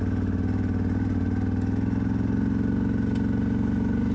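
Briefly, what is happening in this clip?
CFMoto CForce 1000 ATV's V-twin engine running at a steady, even speed while riding, with a few light clicks over it.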